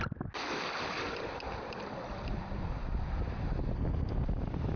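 Heavy wind buffeting the microphone over rushing, splashing water, with a deep rumble throughout; the sound drops out briefly about half a second in.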